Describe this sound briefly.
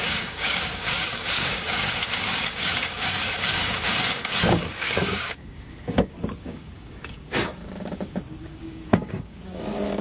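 Cordless drill boring into a steel bracket, the bit grinding and chattering against the metal.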